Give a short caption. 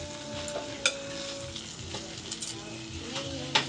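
Noodles being stirred and tossed with chopsticks in a glass pot on the stove, a steady frying sizzle under a few sharp clicks of the chopsticks against the glass.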